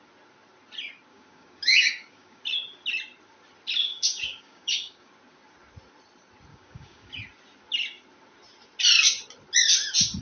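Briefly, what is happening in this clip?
Cockatiel chicks calling.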